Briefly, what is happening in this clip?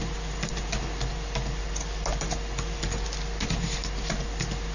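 Typing on a laptop keyboard: irregular key clicks, entering login details.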